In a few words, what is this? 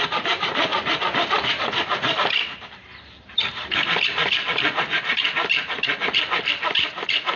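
hand saw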